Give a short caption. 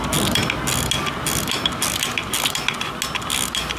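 Winding crown of an Eterna pocket watch being turned.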